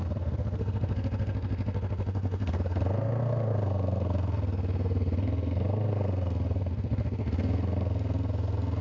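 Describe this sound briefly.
Kawasaki Ninja 500R's parallel-twin engine running under way, its revs dipping and climbing with the throttle.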